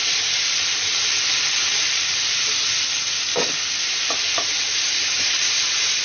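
Minced meat sizzling as it fries and browns in a frying pan, a steady hiss, with a few short knocks and scrapes of a wooden spatula against the pan about three and a half to four and a half seconds in as the meat is stirred.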